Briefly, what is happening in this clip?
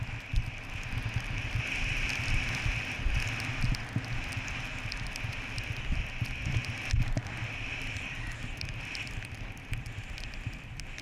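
Skis running through powder snow with a steady hiss, while wind buffets the skier's camera microphone in gusty rumbles.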